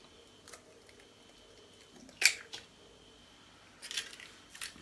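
An egg being cracked open by hand: one sharp tap about halfway through, then a few faint crackles of shell near the end as it is pulled apart.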